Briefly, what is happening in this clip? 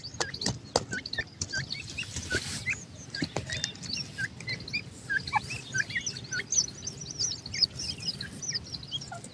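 Grey francolins, adults and a young bird, calling softly with short chirps that slide downward, scattered throughout.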